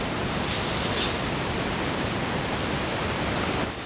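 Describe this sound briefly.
Hand-cranked eggbeater drill turning.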